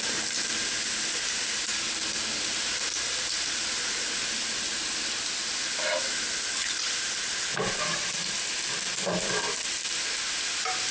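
Bacon sizzling in its rendered fat in a frying pan while a metal spoon scoops the fat out, with a few sharp clinks of the spoon against the cookware in the second half.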